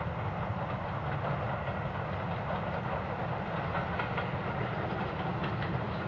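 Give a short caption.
Steam locomotive hauling coaches past, with the train's running noise and rolling wheels growing steadily louder as it approaches.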